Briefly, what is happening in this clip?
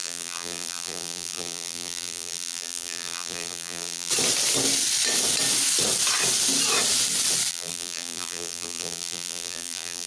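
Sliced bitter gourd frying with a steady sizzle in a metal pan.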